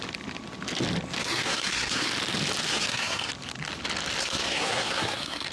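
Plastic packing bag crinkling and rustling as it is pulled off a large portable power station. It grows louder about half a second in and goes on unevenly.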